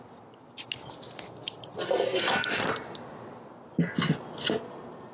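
Enamelled steel lid of a Weber kettle grill being set down onto the bowl: a rattling metal clatter lasting about a second, then a few lighter knocks and sharp clicks as the lid is settled by its handle.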